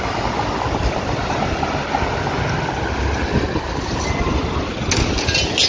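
Steady city street traffic noise, a low rumble of passing vehicles with wind on the microphone. Near the end comes a short burst of sharp high-pitched hissing, the loudest moment.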